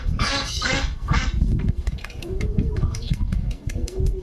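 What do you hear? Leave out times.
Pigeons cooing over and over in short rising-and-falling calls, mixed with sharp clicks and scrapes of scissor tips picking a hole in an eggshell.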